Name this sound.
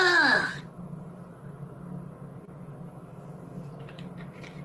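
woman's voice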